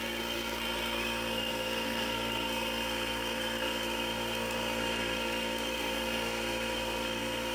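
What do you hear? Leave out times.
Small water-cooled high-pressure PCP air compressor running steadily while filling an air tank, a continuous mechanical hum with several steady tones.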